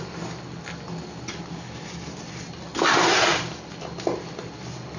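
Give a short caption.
Hands digging into and crumbling clumpy baking soda powder in a metal bowl.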